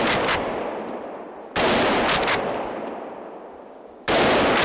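Three hunting rifle shots, the first right at the start and the others roughly two to two and a half seconds apart, each a sharp crack followed by a long echo that fades away.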